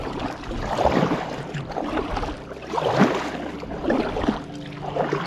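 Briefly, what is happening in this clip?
Kayak paddle strokes.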